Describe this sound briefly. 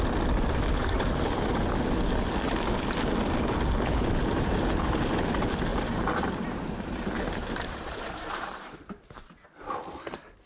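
A full-suspension mountain bike ridden at speed on a gravel and dirt trail: tyres crunching and the bike rattling over bumps, with heavy wind rumble on the microphone.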